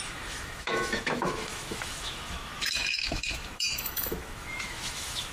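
Steel nuts, washers and bolts clinking and tapping against the coilover's mounting bracket as they are fitted, with short ringing notes. The clinks come in a cluster about half a second in and another around two and a half to three and a half seconds in.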